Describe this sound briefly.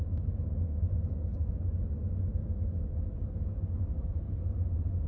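Steady low rumble of a car on the move, heard from inside the cabin.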